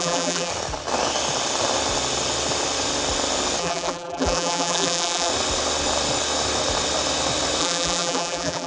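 Ninja food processor's motor running with its blades grinding granulated sugar and cornstarch into powdered sugar. It runs in three long pulses with two short breaks, about half a second in and about four seconds in, then winds down near the end.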